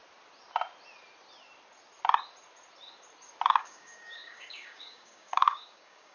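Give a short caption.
Green tree frog calling.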